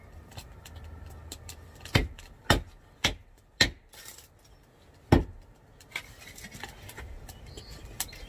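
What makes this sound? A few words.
wood chopping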